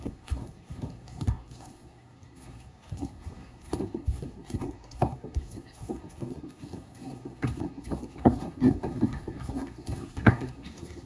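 Stone pestle grinding and mashing roasted jalapeño peppers in a volcanic-stone molcajete: irregular knocks and scrapes of stone on stone, several a second, busier from about halfway through.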